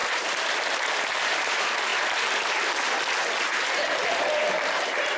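Audience applause: dense, steady clapping that stops abruptly at the very end.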